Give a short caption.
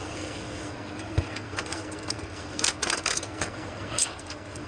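Handling noises at a workbench.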